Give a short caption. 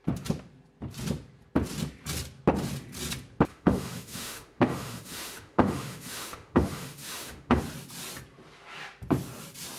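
Lithographic ink roller rolled back and forth over tacky black ink on an inking slab, rolling the ink out.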